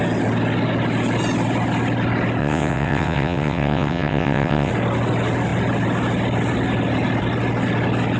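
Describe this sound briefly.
Cessna 185's six-cylinder piston engine and propeller heard inside the cockpit as a steady low drone, on final approach to a water landing.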